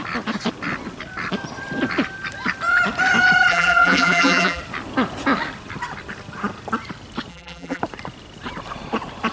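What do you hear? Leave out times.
Domestic ducks calling.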